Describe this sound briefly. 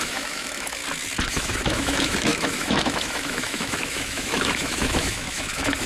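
Mountain bike rolling fast down a dry dirt trail: tyres rumbling over loose dirt and gravel with frequent short clatters as the bike jolts over bumps, and wind rushing over the camera's microphone.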